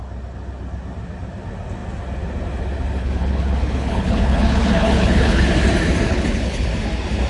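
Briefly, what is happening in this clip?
A Class 56 diesel locomotive approaches and runs through hauling empty intermodal flat wagons.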